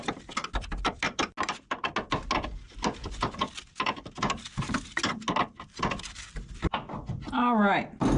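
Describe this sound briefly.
Open-end wrench working the oil cooler line's flare nut at the radiator fitting: a long run of irregular metal clicks, knocks and scrapes as the wrench is turned and repositioned on the freshly threaded, partly seized nut.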